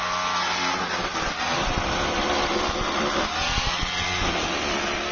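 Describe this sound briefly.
Electric rotary hammer drill with a pointed chisel bit hammering into the solid concrete top of a pizza oven.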